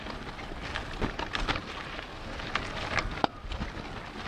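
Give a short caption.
Mountain bike rolling fast over a dry dirt trail, heard through a handlebar-mounted camera: a steady crunching rattle of tyres and bike parts.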